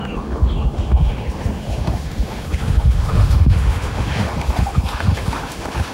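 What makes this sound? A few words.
creek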